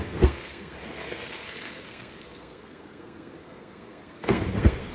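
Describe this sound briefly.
People jumping one after another into a shallow river pool.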